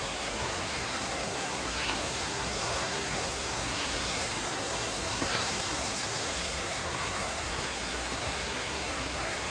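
Steady rush of water flowing and cascading over the rocks of a forest stream at a waterfall.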